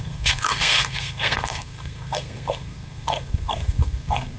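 A wallaby biting and chewing a block of dry instant noodles: a run of irregular crisp crunches, loudest in the first couple of seconds, then fainter.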